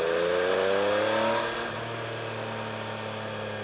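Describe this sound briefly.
Yamaha Tracer 900's three-cylinder engine through a Scorpion aftermarket exhaust, heard from the rider's seat while riding. The revs fall and climb again through a series of bends.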